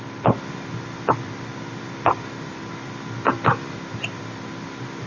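Half a dozen short, sharp clicks at uneven intervals, two of them in quick succession about three and a half seconds in, over a faint steady electrical hum.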